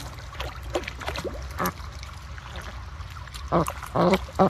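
Domestic ducks dabbling and splashing in shallow pond water, bills working through the mud and water. Near the end come about three loud quacks.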